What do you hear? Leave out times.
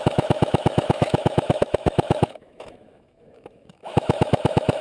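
AK-style airsoft rifle firing full-auto in three bursts.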